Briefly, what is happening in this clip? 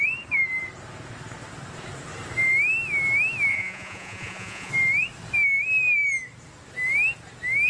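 Common hill myna whistling: five short phrases of clear, looping whistles that swoop up and down, some in double humps, the last gliding downward.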